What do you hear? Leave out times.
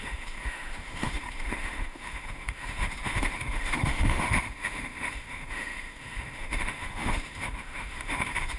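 Mountain bike ridden fast down a dirt singletrack: wind buffeting the camera microphone over the rumble of tyres on dirt.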